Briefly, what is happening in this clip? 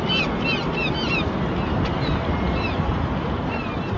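Birds calling.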